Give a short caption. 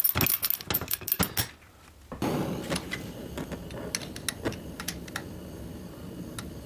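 Metal engine parts clicking and clinking as a Riga 12 crankshaft, with its connecting rod and piston, is handled and fitted into an aluminium crankcase half.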